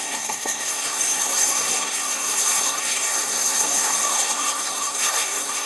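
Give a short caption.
Band saw cutting slowly through a thick wooden block, a continuous rasping saw noise with a thin high whine over it, swelling a little as the feed pressure changes.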